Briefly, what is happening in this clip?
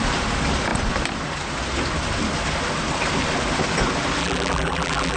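A steady rushing hiss, water-like, running throughout.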